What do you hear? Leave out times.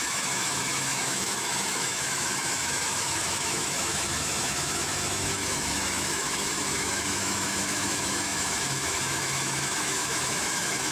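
Handheld hair dryer blowing steadily on wet hair: a continuous rush of air over a faint motor hum, unchanging in level.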